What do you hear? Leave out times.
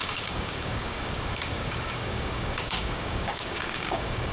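Plastic keys of an old, unplugged computer keyboard clacking irregularly as a crimson-bellied conure's beak and a person's fingers work at them.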